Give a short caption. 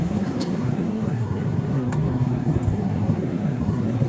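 Steady low rumble of jet airliner cabin noise in cruise flight: engine and airflow noise heard from a window seat.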